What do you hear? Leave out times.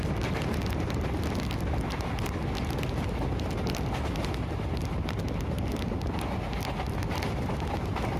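Passenger train running at speed, heard from aboard: a steady rush of wind and wheel-and-track noise, peppered with many small irregular clicks and rattles.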